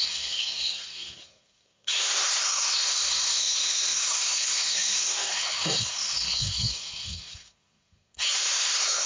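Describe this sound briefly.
Handheld electric drill boring out the steel stub of a broken bolt in an aluminium engine block with a size-7 bit, on the final pass near the thread.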